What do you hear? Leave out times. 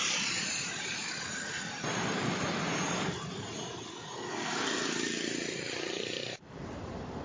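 Street traffic, cars and motorbikes passing, as a loud shifting noise.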